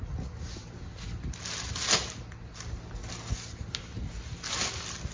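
Paper tissues rustling as they are handled, in two brief swishes, one about one and a half seconds in and one about four and a half seconds in, over a low steady hum.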